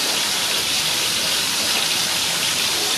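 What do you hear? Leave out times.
Steady, rain-like hiss, even in level and strongest in the treble.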